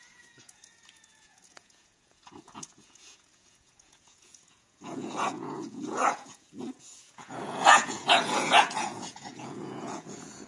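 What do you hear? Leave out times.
Puppies growling at each other while they jostle over scattered food.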